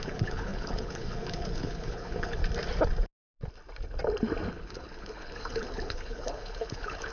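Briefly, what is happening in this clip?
Water heard from an underwater camera: a muffled, steady rushing and gurgling with scattered small clicks and bubbles.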